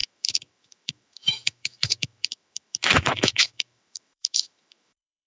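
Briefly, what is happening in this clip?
Scattered sharp clicks and short scratchy scrapes.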